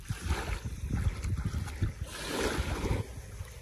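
Waves washing at the sea's edge with wind buffeting the microphone, and one louder surge of water a little past halfway.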